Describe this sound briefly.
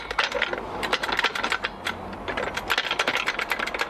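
Hydraulic floor jack being pumped by its handle to raise the front strut and hub up into the strut tower, giving a steady run of quick metallic clicks and rattles.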